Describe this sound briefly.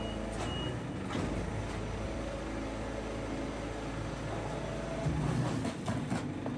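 Rotary-plate garbage truck running its packer.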